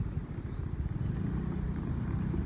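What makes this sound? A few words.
car engine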